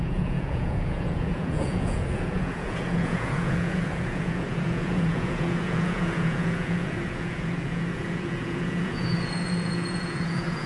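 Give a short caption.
TTC Line 1 subway train running at a station platform, a loud steady rumble with a low hum.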